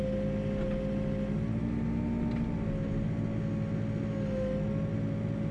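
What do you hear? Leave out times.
New Holland B95 backhoe loader's diesel engine and hydraulics running steadily under digging load, with a steady high whine that sags slightly in pitch a couple of times as the boom works.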